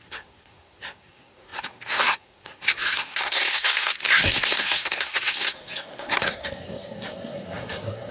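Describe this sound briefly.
Cosmetics packaging being handled and unwrapped: plastic wrap and cardboard rustling and tearing, with scattered small clicks and taps.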